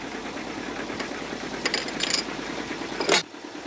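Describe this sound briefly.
Railway point levers being worked by hand.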